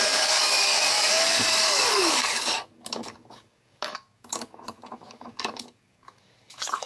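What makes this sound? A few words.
drill press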